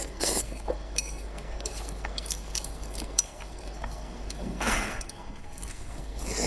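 Chopsticks clicking against a ceramic dish while a person eats mianpi noodles, with a longer slurp of noodles about four and a half seconds in and another near the end.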